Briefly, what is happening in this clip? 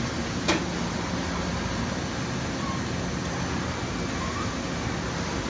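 Cincinnati FTV850-2500 vertical machining centre running, a steady machine hum while its spindle head travels upward.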